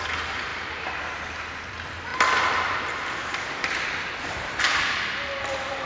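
Ice hockey stick-and-puck impacts: sharp cracks of sticks striking the puck and the puck hitting the boards, each echoing briefly in the arena. The two loudest come about two and four and a half seconds in.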